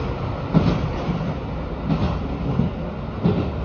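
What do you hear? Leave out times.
JR Hokkaido 721 series electric train running, heard from inside the carriage.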